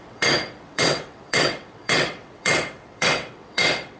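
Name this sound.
hammer on anvil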